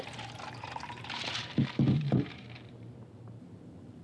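Liquid being poured for about two seconds, its hiss rising, with three loud knocks close to a microphone near the end of the pour.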